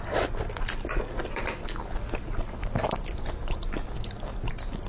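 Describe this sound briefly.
People eating close to a clip-on microphone: biting into and chewing dumplings and braised chicken wings, an irregular, continuous run of small mouth clicks.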